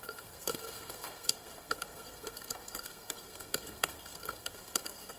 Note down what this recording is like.
Rain droppings in the walled-in gutter as heard inside the house, close to the flor